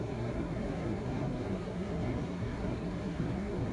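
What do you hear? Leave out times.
A steady low mechanical hum with several fixed tones, holding level throughout.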